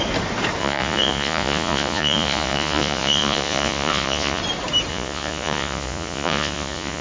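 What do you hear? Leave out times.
Small steam tank locomotive A 64 and its carriage rolling slowly past, with wheels knocking over the rail joints in a slow rhythm and a hiss of steam.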